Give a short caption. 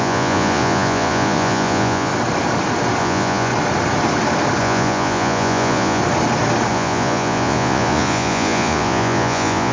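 Harbour crane's machinery running with a loud, steady mechanical drone.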